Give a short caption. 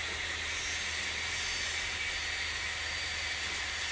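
Steady whirring hiss of workshop machinery running, with a low hum underneath.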